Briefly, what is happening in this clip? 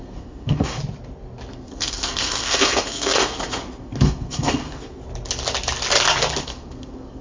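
Trading cards and packs being handled at a table.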